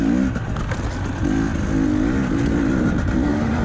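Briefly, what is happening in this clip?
Enduro dirt bike engine, heard from on the bike, revving up and down over and over as the rider works the throttle.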